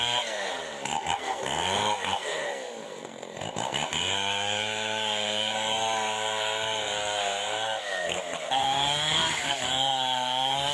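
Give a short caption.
Stihl two-stroke chainsaw ripping along the length of a log at full throttle, its engine pitch sagging and rising again and again as it cuts.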